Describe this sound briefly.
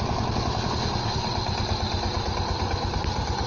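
Single-cylinder diesel engine of a two-wheel power tiller running steadily under way with an even chugging beat.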